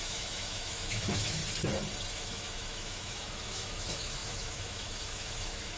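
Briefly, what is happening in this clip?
Onion and spice masala sizzling gently in an open aluminium pressure cooker on a gas flame, its water nearly cooked off: a steady hiss.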